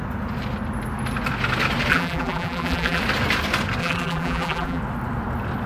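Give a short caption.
Steady low rumble of traffic beside a parking lot.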